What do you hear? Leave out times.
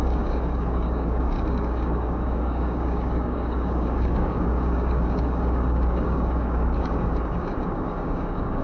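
Car driving along a road, heard from inside the cabin: a steady low engine and tyre rumble.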